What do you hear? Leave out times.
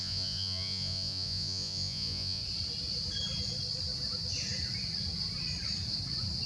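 Steady, high-pitched drone of forest insects, with scattered short bird chirps over a low steady rumble.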